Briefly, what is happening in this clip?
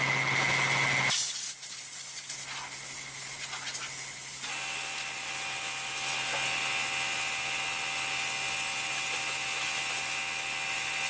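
Dual-action (DA) sander running steadily on a car hood's paint and body filler, with a steady whine over a low hum.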